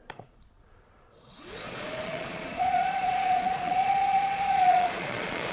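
Milwaukee M18 FUEL dual-battery wet/dry shop vacuum switching on about a second in on its low setting. Its motor spins up with a rising whine that settles into a steady pitch, over a hissing rush of air as the nozzle sucks up fine sand. The whine fades out shortly before the end.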